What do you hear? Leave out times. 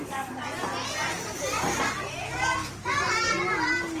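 A crowd of children chattering and calling out all at once, many high voices overlapping.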